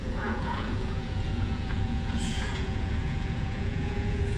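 British Rail Class 37 diesel-electric locomotive 37264 running slowly past at close range. Its English Electric V12 diesel engine gives a heavy low rumble with a steady whine over it, and there are two short metallic squeaks.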